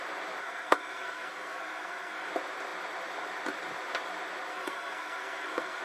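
Small sharp clicks and taps of steel tweezers and small metal parts against a model locomotive's metal frame, about six in all, the loudest about half a second in, over a steady background hiss.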